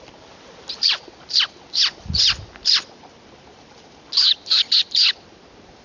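A series of loud, high calls, each sweeping sharply down in pitch: five spaced about half a second apart, a pause, then four quicker ones. A brief low thump sounds under the third call.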